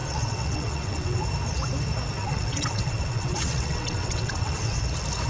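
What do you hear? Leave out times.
Steady outdoor background: a low rumble with a constant high-pitched whine.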